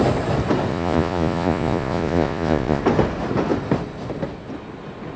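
Steam train running along the track, its wheels clacking over the rails with a steady rumble beneath. After about four seconds the clacking fades and a quieter steady rumble remains.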